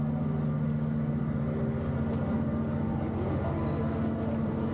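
Steady low machinery drone from a moored naval patrol ship's onboard machinery running at the quayside, holding several unchanging hum tones.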